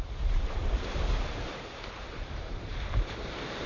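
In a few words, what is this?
turboprop aircraft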